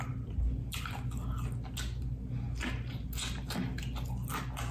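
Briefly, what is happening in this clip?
Close-miked chewing of a pickled pepperoncini pepper.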